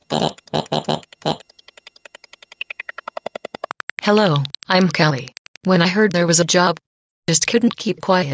Hong Kong art center, RadioFreeRobots, R.A.M.pkg